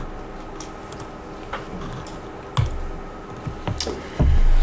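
Computer keyboard and mouse clicks: a few separate sharp clicks about a second apart, then a low, dull bump near the end.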